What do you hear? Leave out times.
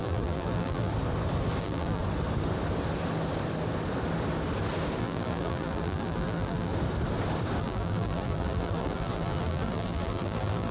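Loud, steady wind buffeting the microphone over the rush of choppy surf and breaking waves.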